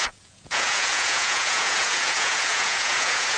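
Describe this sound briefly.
A large hall audience applauding, a dense, even clatter of clapping on an old 1952 film soundtrack.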